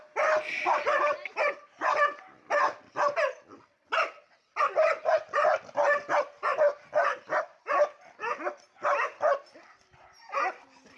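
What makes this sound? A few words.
dog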